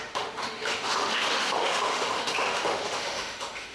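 Audience applauding: a dense patter of many hands clapping that starts straight away and thins out near the end.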